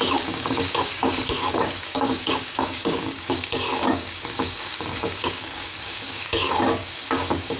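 A steel spoon scraping and clinking against a metal kadai in quick, irregular strokes as chopped onions, green chillies and curry leaves are stirred in hot oil, over a steady sizzle of frying.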